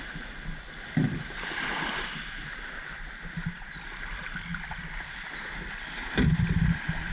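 Shallow water splashing and small waves washing on a sandy beach as a dinghy is walked out through the shallows. A low thump comes about a second in, and a sharper knock near the end is followed by low rumbling thumps.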